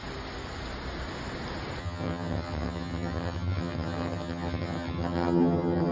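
Windstorm with heavy wind-driven rain: a steady rushing noise that grows louder, swelling into a deeper rumbling gust near the end.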